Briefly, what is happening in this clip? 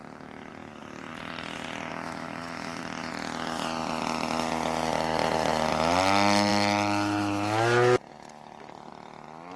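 The single-cylinder two-stroke petrol engine and propeller of a model Focke-Wulf Fw 190A (a DLE 30cc engine) running in flight.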